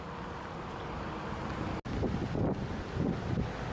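Steady rushing noise that cuts out abruptly about halfway through, then uneven gusts of wind buffeting the microphone.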